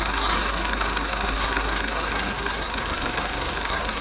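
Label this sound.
engine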